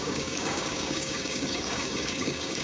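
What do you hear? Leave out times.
Kitchen tap left running: a steady rush of water from the faucet.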